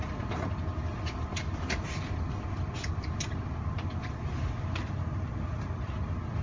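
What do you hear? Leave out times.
Cabin noise inside a TEMU2000 Puyuma electric tilting train while it runs: a steady low rumble, with scattered light clicks and rattles through it.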